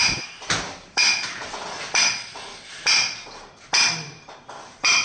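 Hammer blows in a steady rhythm, about one a second, each strike sharp with a bright metallic ring.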